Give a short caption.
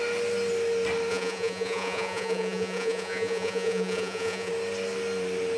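Bissell Helix upright vacuum cleaner running on carpet with a steady high motor whine that shifts slightly in pitch as it is pushed along.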